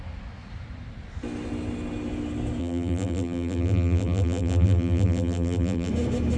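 Electric motor of a boat's power cabin door running, starting about one and a half seconds in: a steady hum with a low rumble that grows louder, and a fast fine ticking from about halfway on.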